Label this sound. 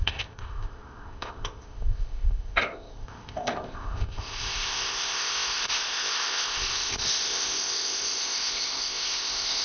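angle grinder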